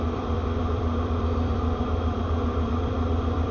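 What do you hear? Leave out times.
Steady low hum of a ship's running machinery, with a constant tone above the drone and no change in speed or pitch.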